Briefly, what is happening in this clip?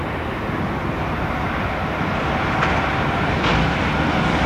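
Freight train hauled by three diesel locomotives approaching, its rumble of engines and wheels on the rails slowly growing louder.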